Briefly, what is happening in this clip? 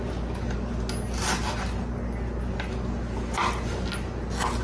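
Kitchen handling sounds of utensils and dishes.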